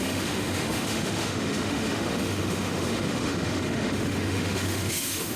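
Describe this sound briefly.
Rail train's cars loaded with long rails rolling past close by: steady wheel-on-rail noise, with high wheel squeal at times.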